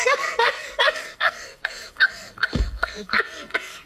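A woman laughing hard: a run of short pitched laughing bursts, about two to three a second.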